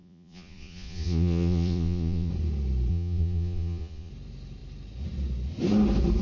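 Ferrari 458 Italia Spider's V8 starting. A short starter whir is heard, then the engine catches about a second in with a flare of revs and settles into a loud fast idle. The idle drops about four seconds in, and the engine is briefly revved up and back down near the end.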